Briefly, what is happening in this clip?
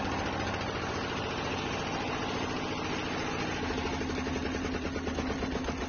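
Motorboat engine running with a fast, even chugging.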